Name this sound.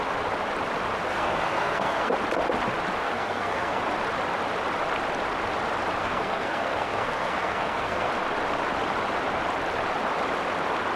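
stream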